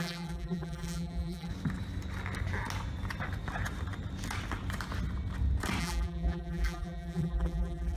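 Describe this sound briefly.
Flat cardboard box blanks being slid, folded and creased by hand on a wooden tabletop: irregular rustles, scrapes and taps.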